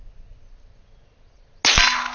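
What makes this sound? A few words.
rifle gunshot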